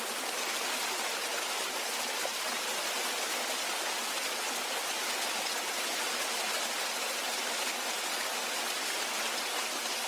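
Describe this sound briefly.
Small stream cascading down a little waterfall over rocks.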